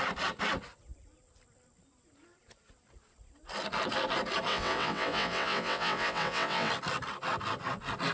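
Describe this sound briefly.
Saw cutting through bamboo in fast back-and-forth strokes.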